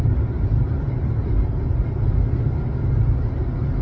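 A car's road and engine noise heard from inside the cabin while driving at highway speed: a steady low rumble.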